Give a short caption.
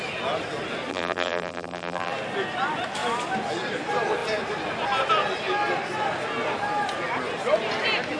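Spectators at a track meet chattering: a steady babble of many overlapping voices, with no single voice clear enough to make out words.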